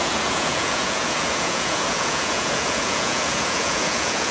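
Beaver Brook Falls, a tall waterfall cascading down a steep rock face, rushing steadily.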